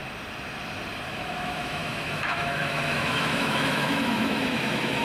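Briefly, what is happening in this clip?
Berlin S-Bahn electric multiple unit approaching and passing close by: a rising rumble of wheels on rail, with an electric motor whine that falls slowly in pitch.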